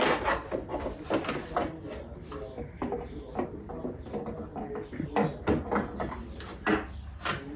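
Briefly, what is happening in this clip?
Rhodesian Ridgeback puppies scuffling in a wooden box, knocking and bumping against its boards: a string of irregular sharp knocks.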